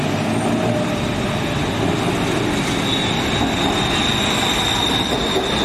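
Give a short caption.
Bangkok BTS Skytrain elevated trains running past close by on the viaduct: a steady rumble of wheels on rail.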